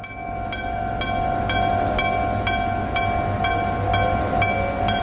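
Electromechanical striking bell of a Japanese railway level crossing ringing, struck about twice a second, each strike ringing on: the crossing warning is active for an approaching train. A low steady rumble sits underneath.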